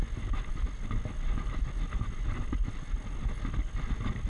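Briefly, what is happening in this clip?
Rumble of wind and road on a GoPro riding on a bicycle climbing a road hill.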